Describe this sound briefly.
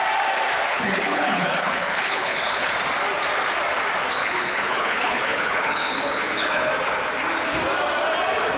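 Indoor basketball game sound: a basketball bouncing on the court amid a steady crowd of voices, echoing in a large hall.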